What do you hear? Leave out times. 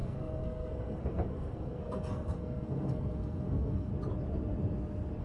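A Kintetsu electric train running, heard from inside the carriage.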